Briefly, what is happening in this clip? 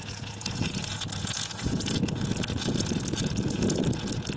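Used engine oil running in a thin stream from a truck's big-block engine oil pan into a metal drain pan: a steady trickle with a dense patter of small splashes, the tail end of the oil drain.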